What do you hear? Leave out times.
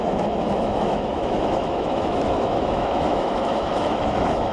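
Onboard sound of a gravity-powered speed trike racing downhill: a steady rush of wind and wheels rolling on asphalt.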